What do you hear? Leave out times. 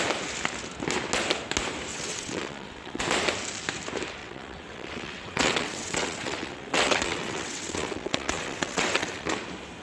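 New Year fireworks.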